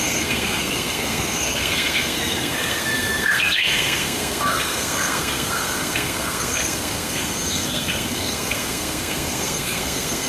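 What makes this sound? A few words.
birds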